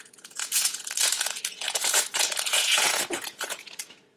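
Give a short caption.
Foil wrapper of a SP Authentic football card pack being torn open.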